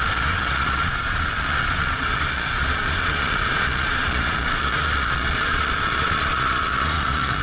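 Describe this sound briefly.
Motorcycle riding at steady cruising speed: the engine drones under a loud, continuous rush of wind on the microphone.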